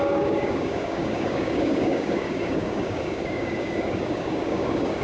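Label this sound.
train horn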